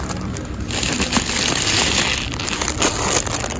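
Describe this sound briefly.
Plastic wrapping of an instant-noodle four-pack crinkling as it is pulled off the shelf and handled, in irregular bursts of rustling with a few light clicks.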